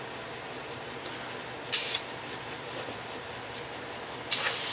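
Aerosol spray-paint can giving two short bursts of spray: a brief one about two seconds in and a longer one near the end.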